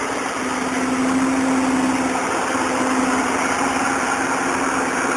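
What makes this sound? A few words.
excavator engine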